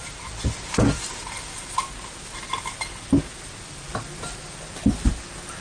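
Metal camping pots being handled, pulled apart and set down on a cloth-covered surface: about eight knocks and light clinks, the loudest about a second in, a few leaving a brief metallic ring.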